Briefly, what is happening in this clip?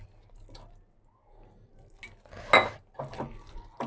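A hand mixing wet gram-flour pakora batter in a glass bowl: irregular wet squishing strokes with knocks against the glass.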